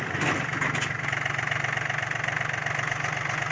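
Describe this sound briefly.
Yanmar FX265 tractor's diesel engine running steadily.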